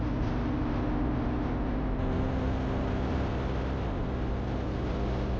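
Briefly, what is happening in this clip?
A vehicle driving along a road: engine running under steady road noise.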